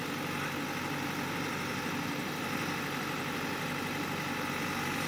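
JCB 3DX backhoe loader's four-cylinder diesel engine running steadily while its hydraulic backhoe arm lifts and swings a loaded bucket of soil. Near the end come a couple of light knocks as the first soil drops into the tipper truck's bed.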